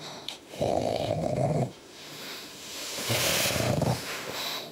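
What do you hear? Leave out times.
A sleeping pug snoring.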